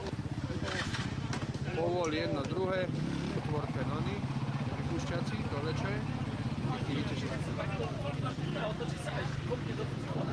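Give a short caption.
Off-road motorcycle engine idling steadily, with voices talking over it.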